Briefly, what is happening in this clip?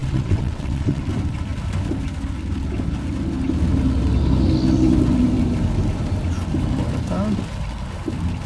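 Car cabin sound while driving on a wet road: the engine and tyre hiss run steadily.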